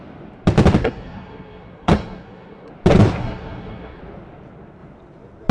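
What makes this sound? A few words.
fireworks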